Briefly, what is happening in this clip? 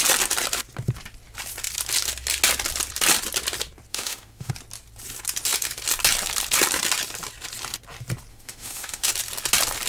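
Foil trading-card pack wrappers crinkling and being torn open by hand, in irregular bursts of crackling with short pauses between.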